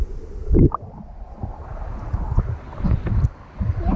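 Muffled sound of river water heard through a camera held underwater: a low rumble broken by irregular low thuds, the loudest just before a second in.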